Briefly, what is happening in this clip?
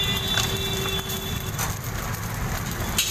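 Metal spatula scraping and clattering against a large steel wok as egg fried rice is stirred and tossed, with the rice sizzling.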